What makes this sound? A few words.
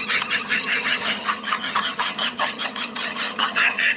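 laughter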